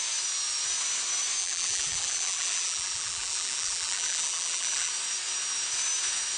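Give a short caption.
Angle grinder with a thin abrasive cut-off disc cutting through a steel I-beam flange.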